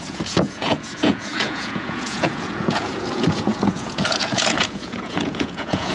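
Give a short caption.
Handling noise from a trailer wiring harness being pushed and tucked behind a plastic trim panel: irregular clicks, knocks and rustling.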